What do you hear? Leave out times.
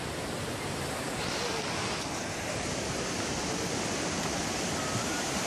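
Large cascading waterfall.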